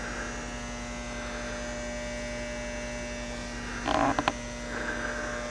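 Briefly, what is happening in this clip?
Steady electrical mains hum with a faint high whine, broken by a few scattered knocks and clicks.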